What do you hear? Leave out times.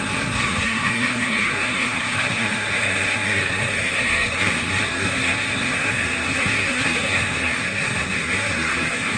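Enduro motorcycle engine running steadily under way.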